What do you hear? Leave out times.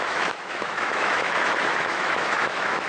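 Audience applauding: a large crowd clapping steadily.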